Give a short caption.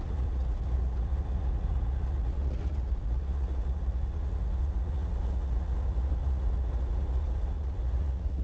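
Semi truck's diesel engine running steadily while driving, a continuous low drone with road noise heard from inside the cab.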